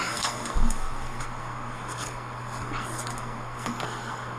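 Trading cards being handled and set down on a playmat: a few light taps and slides of card stock, with a soft thump about a second in, over a low steady hum.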